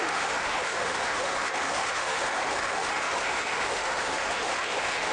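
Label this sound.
applause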